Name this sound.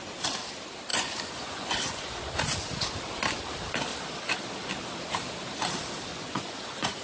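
hoe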